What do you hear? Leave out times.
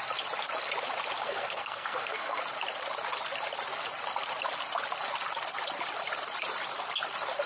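Shallow stream trickling over rocks, a steady faint rush of water with small splashes.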